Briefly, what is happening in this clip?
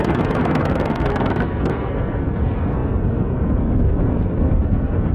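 Helicopter rotor noise in separate cuts. First a CH-53E Super Stallion hovering low, its rotor wash buffeting the microphone like strong wind.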